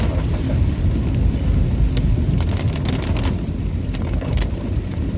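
Steady low rumble of a car's engine and tyres on a wet road, heard from inside the cabin, with scattered ticks of raindrops hitting the car. About one and a half seconds in there is a brief hiss.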